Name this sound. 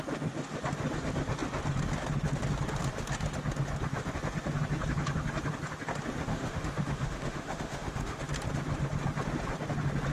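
machinery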